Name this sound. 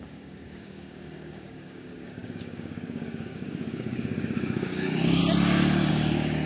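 truck engine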